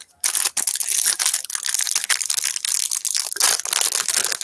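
Plastic wrapper of a trading card pack crinkling and tearing as the pack is opened, a dense crackle that starts about half a second in.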